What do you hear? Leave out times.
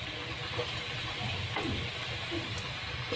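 Sweet potato sticks deep-frying in hot oil: a steady sizzle broken by a few sharp pops.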